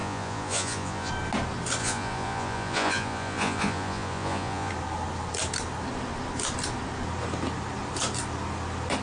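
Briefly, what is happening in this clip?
Metal kitchen utensils tapping and clinking at irregular intervals while okonomiyaki is made, over a steady low hum.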